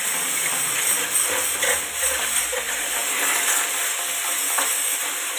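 Steady hissing spray of a pressure-washer water jet striking the plastic fins of a split air conditioner's cross-flow blower wheel as it is washed.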